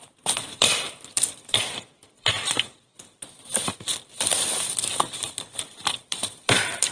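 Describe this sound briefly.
Axe chopping wood: a string of sharp, irregular strikes, with scraping and rustling between them.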